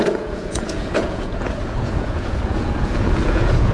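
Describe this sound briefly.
Santa Cruz Bullit electric mountain bike riding down a dry, stony dirt trail: tyres rolling over gravel and the bike rattling, with sharp clicks and knocks as it hits rocks, under wind rushing over the handlebar-mounted camera's microphone.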